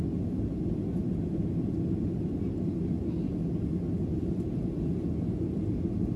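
Cabin noise of a jet airliner in flight: a steady, low, even rush of engine and airflow sound heard from inside the cabin.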